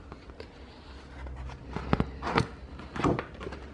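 A few soft knocks and rustles from a paper recipe card being handled and turned in a ring binder, over a faint low hum.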